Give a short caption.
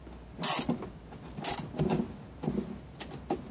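Hand tools and metal parts of a small 3 hp engine clicking and rasping in irregular short bursts during reassembly.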